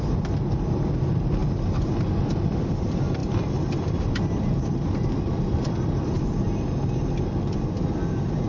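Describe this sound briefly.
Steady road noise inside a moving car's cabin: the engine and tyres running at road speed as a low, even rumble, with a few light clicks here and there.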